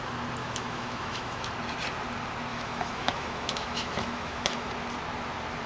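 Kittens' paws and claws tapping and scratching at the edge of a box: a few faint, scattered clicks and scrapes over a steady room hiss.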